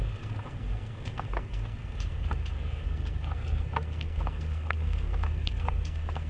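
Footsteps of a person and a dog walking on hard pavement: irregular sharp clicks and taps several times a second, over a steady low rumble.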